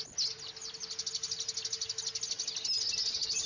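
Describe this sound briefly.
A white-eye (pleci) singing a long run of rapid, high twittering trills, almost without pause.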